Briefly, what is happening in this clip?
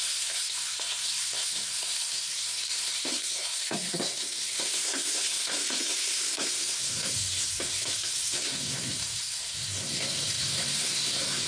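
Garlic sizzling as it fries in hot oil in an aluminium pot, with a metal spatula scraping and tapping against the pot as it is stirred.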